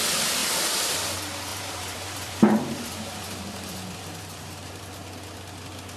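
Model trains running on layout track, a steady hissing rolling noise that fades away after about a second, leaving a low steady hum. A single sharp knock about two and a half seconds in.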